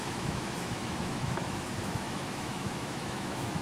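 Steady outdoor background hiss with no distinct source, and a faint click about one and a half seconds in.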